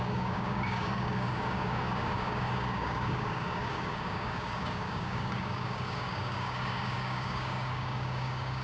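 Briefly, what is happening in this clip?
The 1939 Davenport 25-ton side-rod diesel-mechanical locomotive's Caterpillar 3406 inline-six diesel engine running with a steady low drone as the locomotive moves along the track, slowly growing fainter.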